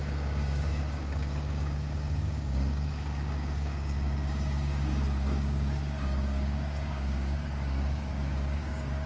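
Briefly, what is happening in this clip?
Komatsu D20P bulldozer's diesel engine running steadily.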